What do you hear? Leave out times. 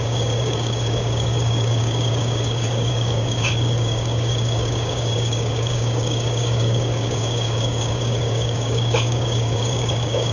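Steady low hum filling the room, with a few faint, scattered clicks from a laptop's touchpad and keys.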